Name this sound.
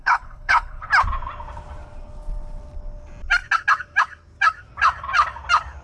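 turkey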